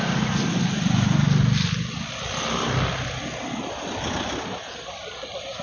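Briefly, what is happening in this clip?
Road traffic passing close by.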